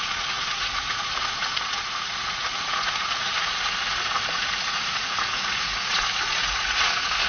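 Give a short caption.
Raw sliced meat sizzling and crackling as it is laid into a hot aluminium mess tin over a small gas stove.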